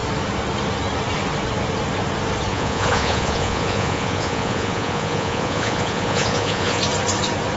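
Shallow river water running and trickling steadily, with a few faint clicks scattered through it.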